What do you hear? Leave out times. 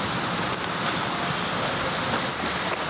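A steady rushing noise of water, even and unbroken, with a few faint ticks over it.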